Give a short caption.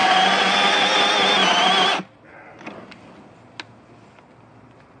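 Milwaukee M18 cordless chainsaw cutting through a log under load with a steady whine.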